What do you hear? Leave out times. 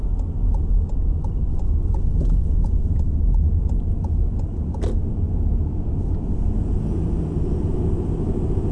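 A car driving, with a steady low rumble of road and engine noise.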